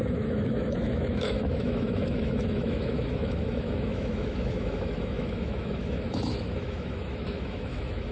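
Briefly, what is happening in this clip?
Steady low hum with a few light clicks and knocks.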